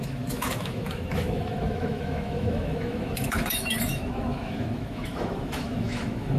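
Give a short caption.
Small enamelled metal teapots and china cups clinking and knocking as they are picked up and set down on a serving tray: a string of separate sharp clinks over a low steady hum.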